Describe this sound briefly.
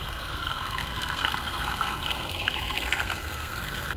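A 16mm-scale model tractor locomotive running along garden railway track with its wagons, giving a steady small mechanical running sound.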